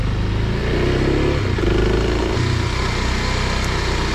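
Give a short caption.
Motorcycle engine running under the rider, heard over an even rush of wind noise while riding.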